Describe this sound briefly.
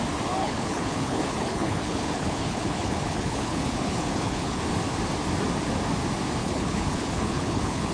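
Niagara Falls at close range: a loud, steady rush of falling and churning water with no let-up.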